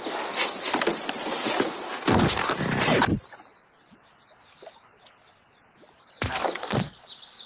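Rough, noisy handheld-camera sound with several loud knocks, cutting off suddenly into a quiet stretch with faint bird chirps. Near the end this is broken by two loud, sharp crackling bursts about half a second apart.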